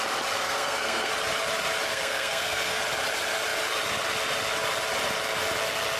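Pegasus flex-wing microlight trike's pusher engine and propeller running steadily in flight at eased-back power, with wind rushing over the microphone.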